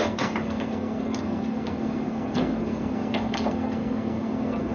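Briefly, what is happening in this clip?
Tools and parts being handled at a sheet-metal electrical panel.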